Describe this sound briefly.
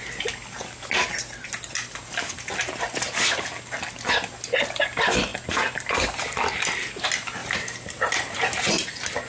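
Dog licking and smacking its mouth on sticky peanut butter: a run of irregular wet smacks and clicks, a few of them louder.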